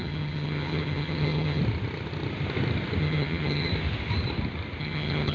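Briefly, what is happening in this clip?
Honda XRM 125 motorcycle's single-cylinder engine running in slow traffic, its pitch rising and falling as the rider speeds up and eases off, over the steady noise of the road and surrounding vehicles.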